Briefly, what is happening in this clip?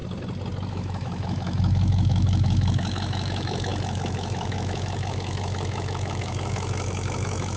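1954 Mercury's engine starting: a few clicks.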